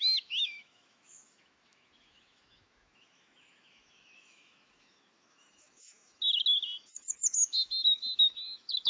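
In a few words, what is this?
songbird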